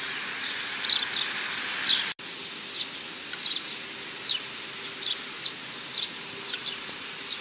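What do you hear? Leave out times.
Small birds chirping.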